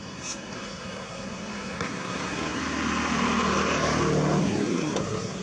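A motor vehicle passing: a steady engine hum and road noise that swell to their loudest about four seconds in, then fade. There is a sharp click about two seconds in.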